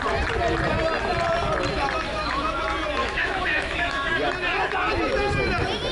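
Many voices at once: spectators and young players calling out and chattering over one another at a children's football match, with some high-pitched shouts.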